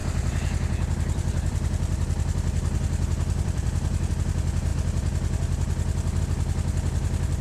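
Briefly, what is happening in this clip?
Motorboat engine running steadily at cruising speed, with water rushing and splashing along the hull.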